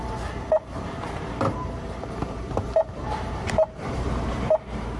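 Store checkout barcode scanner beeping as grocery items are scanned: about five short beeps, roughly a second apart, with a knock among them.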